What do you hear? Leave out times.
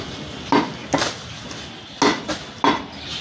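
Heavy butcher's knife chopping beef on a wooden stump block.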